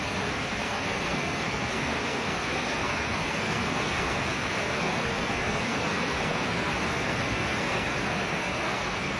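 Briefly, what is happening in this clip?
Steady rain, an even hiss with no letup.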